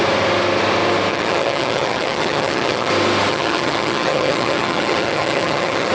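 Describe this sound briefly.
Portable band sawmill running steadily, its motor and band blade sawing a poplar log as the head travels along it.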